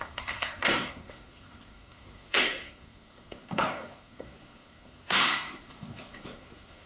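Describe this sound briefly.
Clicks and knocks of a screwdriver and screws being fitted into a stroller's plastic handle-height adjustment mechanism.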